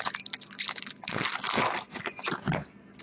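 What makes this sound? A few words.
card packaging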